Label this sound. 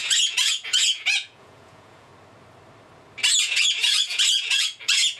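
parrot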